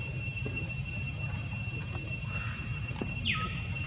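Steady high-pitched insect drone with a low background rumble. Near the end come two short squeaks, each falling sharply in pitch.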